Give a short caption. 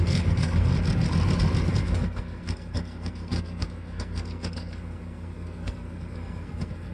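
Cloth rag scrubbing back and forth along an electric guitar's fretboard, wet with lighter fluid to clean off grime, with many small ticks.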